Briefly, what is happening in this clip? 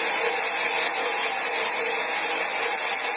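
Sieg SC4 lathe running at about 300 RPM with a steady motor hum while the tool takes a light finishing cut on a cast-iron flywheel, giving a steady high hiss.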